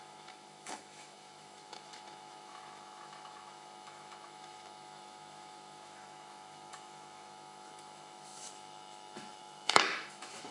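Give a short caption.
Orion AR205 Orionette valve radio tuned between stations: a steady hum with faint whistle tones and a few small crackles.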